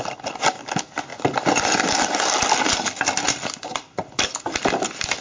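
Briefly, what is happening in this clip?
A cardboard toy box being handled and opened, and plastic bags of LEGO bricks tipped out onto a table.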